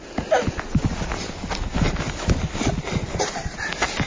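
Irregular footsteps and soft thuds on grass as a toddler runs after and kicks a small ball, with the person filming walking close behind. There is a short high squeak about half a second in.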